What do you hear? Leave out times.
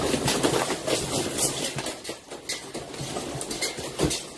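Objects on shelves and furniture rattling and clattering as a room shakes during an earthquake, a dense run of small knocks over a low rumble.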